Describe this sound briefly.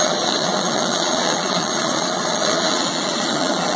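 Light single-engine turbine helicopter running on the pad at idle, its engine and turning rotor making a steady, even noise that neither rises nor falls.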